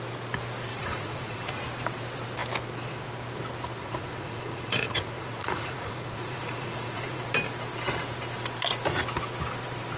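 Small sharp clicks of steel tweezers and fingertips handling them: a few single ticks about halfway through and a quick cluster near the end, over a faint steady low hum.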